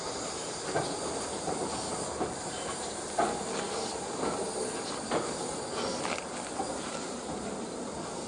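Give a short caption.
Double-headed steam train pulling away down the line, its running noise and clicking wheels slowly fading.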